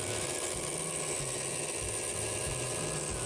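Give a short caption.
WPL C74-1 RC car's electric motor and gearbox running with a steady fast rattling clatter and a thin whine that wavers in pitch. The rear driveshaft coupler is faulty, and the owner thinks it has come apart.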